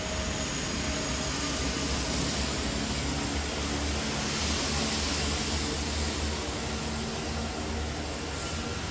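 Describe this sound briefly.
Diesel freight locomotives, including VL-class VL356, passing under power: their engines run ever louder as they draw level.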